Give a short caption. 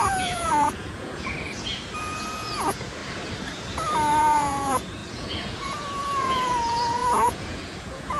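A puppy whining.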